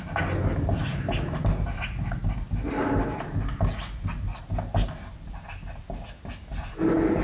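Marker pen writing on a whiteboard: faint, irregular scratching strokes with a few light taps.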